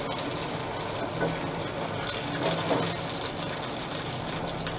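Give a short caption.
Egg batter sizzling on a hot iron tawa, starting as it is poured onto the pan and carrying on steadily.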